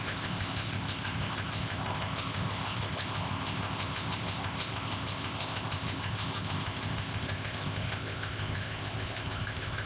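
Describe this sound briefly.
Homemade magnet-and-crankshaft machine running, driven by a small 12 V DC electric motor: a steady mechanical whir with a fast, even ticking.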